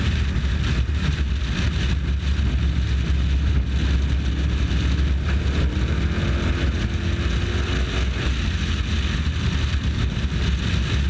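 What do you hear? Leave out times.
Race truck engine running hard while lapping a short oval, heard from onboard.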